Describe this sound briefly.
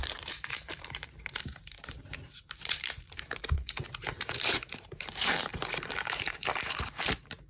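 Foil Pokémon booster pack wrapper being torn open and crinkled by hand, a long run of irregular rips and rustles.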